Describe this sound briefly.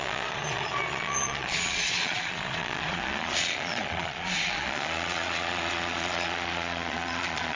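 Automated side-loader garbage truck's diesel engine revving up and down again and again while its hydraulic arm lifts and dumps a curbside cart. Sharp clanks and short hisses of air come through.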